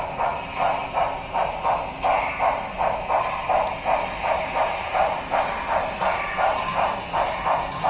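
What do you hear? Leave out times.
HO-scale Broadway Limited Paragon3 2-10-4 steam locomotive's sound decoder playing steady, evenly repeating exhaust chuffs as the model runs, heard through its small on-board speaker.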